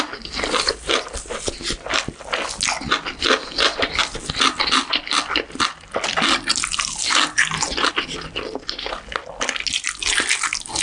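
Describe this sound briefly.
Close-miked ASMR chewing of a large mouthful of gimbap: dense, rapid crunching and chewing.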